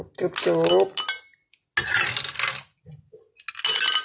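A metal ladle scraping and clinking against a wok as snails in curry broth are scooped out and tipped into a bowl. The snail shells knock and clatter against the ladle and the bowl, with sharp clinks near the start and just before the end.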